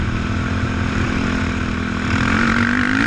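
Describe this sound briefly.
Yamaha YFZ450X quad's single-cylinder four-stroke engine riding at trail speed, revving up and easing off again and again. It climbs to four louder, higher-revving pulls.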